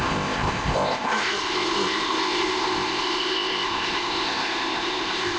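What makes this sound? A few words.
moped engine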